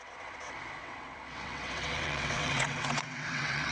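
A motor vehicle's engine running with a low, steady drone that grows louder over the last couple of seconds as it comes closer, with two brief clicks near the end.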